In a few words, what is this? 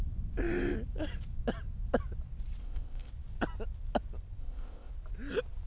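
man coughing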